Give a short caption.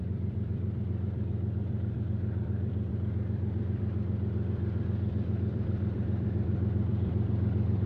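BNSF diesel-electric locomotive engine running, growing steadily louder as it approaches.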